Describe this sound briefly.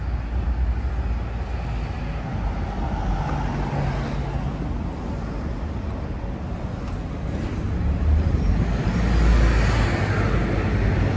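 Street traffic: cars running along the road.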